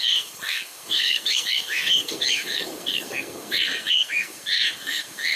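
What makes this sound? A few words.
birds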